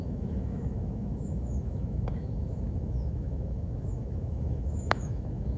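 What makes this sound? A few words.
golf putt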